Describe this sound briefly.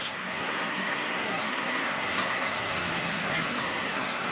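SEBO Felix upright vacuum cleaner with a bypass motor running steadily on a carpet mat, giving a steady high whine over a low hum.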